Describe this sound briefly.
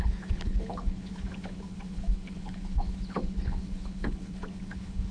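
A small fishing boat sits idle on the water, with water lapping against the hull and scattered small knocks and ticks. A steady low hum runs underneath.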